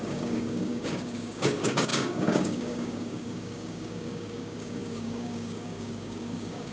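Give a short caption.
Hitachi crawler excavator's diesel engine running at a steady pitch. Its bucket digs into rocky soil and loads it, with bursts of clanks, scrapes and knocks.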